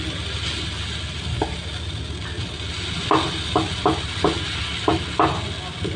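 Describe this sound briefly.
Gram-flour (besan) uttapam batter sizzling as it is poured into a hot, oiled non-stick pan: a hiss that starts suddenly and slowly dies down.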